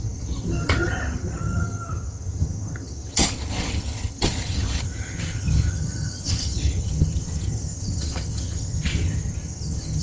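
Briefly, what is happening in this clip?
Hand hoe chopping into soil to dig out arrowroot corms: a few separate dull strikes.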